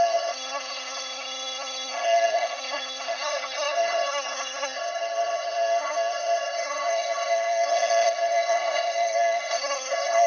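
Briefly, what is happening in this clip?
Federal Signal 2T22 two-tone outdoor warning siren, newly restored, sounding loudly during a test. It holds a steady chord of two pitches without rising or falling.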